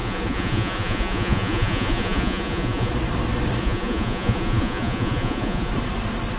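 Steady road noise inside a moving car's cabin on a wet road: tyre hiss on wet asphalt over a low engine and road drone.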